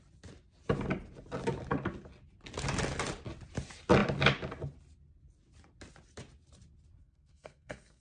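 A tarot deck being shuffled by hand: several bursts of crisp card rustling and flicking in the first half, then a few scattered light clicks and taps from the cards.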